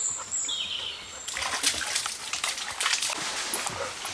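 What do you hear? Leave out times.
Rustling and footsteps as someone pushes through leafy undergrowth on a woodland path.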